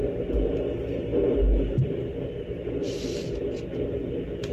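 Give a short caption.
Tarot cards being slid across and set down on a woven placemat: quiet rustling and scraping with a few light taps.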